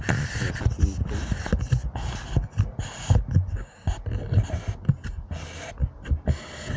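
Border collie panting close by, short breaths at about two a second, with low thuds underneath.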